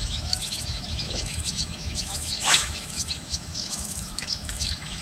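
Birds chirping in short high calls over a low rumble, with one brief louder sound about halfway through.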